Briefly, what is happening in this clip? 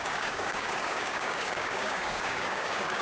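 Theatre audience applauding.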